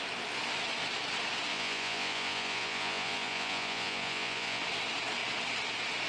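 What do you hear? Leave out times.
HO scale Athearn Blue Box GP40 model locomotive running with a short freight train: a steady whir of its motor and gears with the cars rolling on the track.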